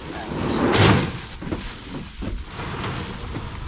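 Heavy woven sack of aggregate dragged across a pickup truck's ridged plastic bed liner: a scraping slide that swells to a peak about a second in, followed by a few light knocks.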